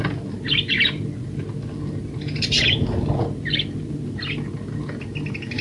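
Budgerigars chirping: short scattered chirps every half second or so, the loudest about halfway through, over a low steady background hum.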